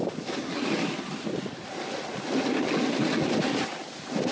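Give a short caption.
Wind buffeting the microphone and skis scraping over snow as the filmer skis along, a noise that swells louder several times.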